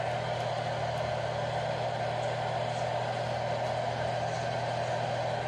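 Weather radio receiver's speaker giving out a steady, harsh, static-like noise with a low hum underneath.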